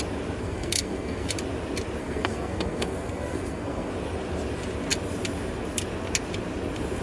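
Light, irregular metallic clicks and ticks from wire ends and terminal hardware being handled and fitted at a car-audio capacitor's terminal, about a dozen in all, over a steady low rumble.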